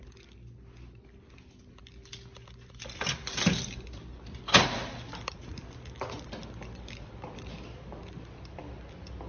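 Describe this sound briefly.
Light clicks and rustles from a phone being handled while walking, over a steady low hum.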